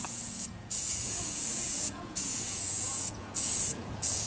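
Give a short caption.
Aerosol spray can of clear-coat finish hissing in a string of spurts.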